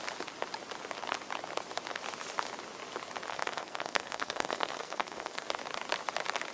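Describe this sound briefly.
Steady rain falling on forest foliage, with many separate drops ticking close by.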